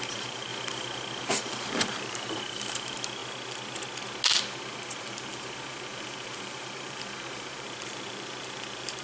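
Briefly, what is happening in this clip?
Small metallic clicks and ticks from a miniature Phillips screwdriver backing the screws out of a rebuildable tank's coil deck and the tiny screws being handled.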